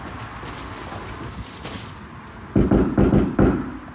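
Knuckles knocking on an apartment's front door: about five quick, sharp raps near the end, delivering a food order.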